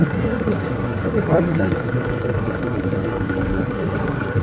sewer works site early in the morning, water pump, a man comes around looking for his dog and bums a cigarette
the city, the country & me: february 6, 2014